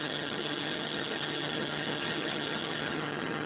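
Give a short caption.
Metal lathe running steadily with a constant motor and gear hum while a carbide boring bar cuts inside the spinning ductile iron part.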